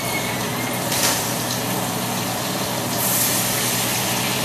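Tortillas and fish frying in a pan of oil and butter, a faint sizzle over a steady low mechanical hum, with a brief louder hiss about three seconds in.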